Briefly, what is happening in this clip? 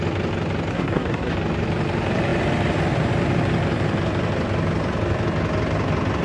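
JCB 3DX backhoe loader's diesel engine running steadily under load while the machine digs and pushes earth, its note shifting now and then as the load changes.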